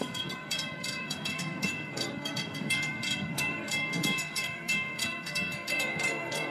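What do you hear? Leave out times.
Railroad grade-crossing warning bell ringing in rapid, evenly repeated strikes, warning of an approaching train while the crossing gates lower.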